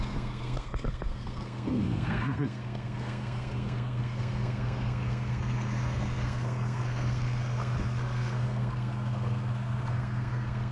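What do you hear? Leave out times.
Constant rush of water from a warm-water discharge outflow over a steady low hum.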